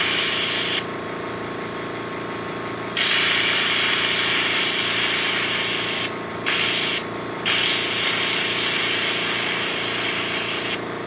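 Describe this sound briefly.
Sandblaster gun blasting abrasive onto a rusty steel mower deck.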